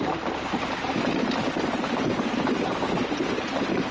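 Mobility scooter rolling over a rough dirt trail, rattling and clacking over the bumps with a steady rumble underneath.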